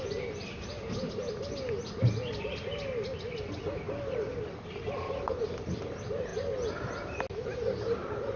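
A steady chorus of animal calls: short, low notes that rise and fall in pitch, two or three a second, over quick high chirps. A single sharp click comes about five and a half seconds in.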